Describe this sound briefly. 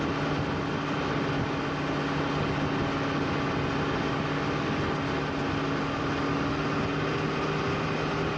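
Engine drone and road noise inside the cab of a vehicle cruising on a highway.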